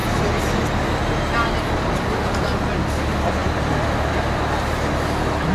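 Busy city-square ambience: passers-by talking over a steady low rumble.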